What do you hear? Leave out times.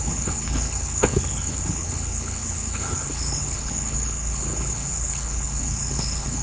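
Steady high-pitched chorus of insects.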